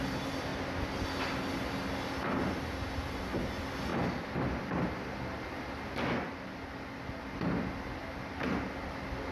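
Solid wooden bed panel knocking against the bed frame as it is pressed and patted down into place: about seven sharp wooden knocks at uneven intervals, over a steady background hum.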